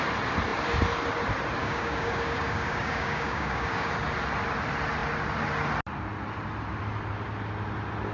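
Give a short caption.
Airbus A320-family jet on final approach, its engines giving a steady whine over passing road traffic.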